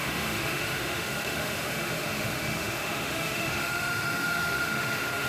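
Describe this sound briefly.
Canon MF260-series multifunction printer's flatbed scanner running a scan.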